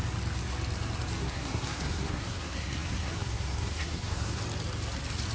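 Steady low machine hum under a constant haze of background noise.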